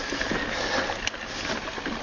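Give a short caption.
Mountain bike rolling down a dirt trail: a steady rush of tyre and wind noise, with a few sharp knocks as the bike hits bumps.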